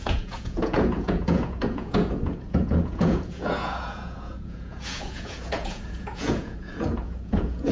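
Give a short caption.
Irregular metal knocks and clunks as an ATV engine is set down into the Kawasaki Bayou's frame.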